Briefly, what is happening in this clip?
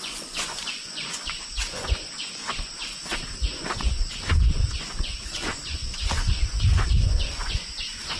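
Footsteps crunching through dry leaf litter and undergrowth.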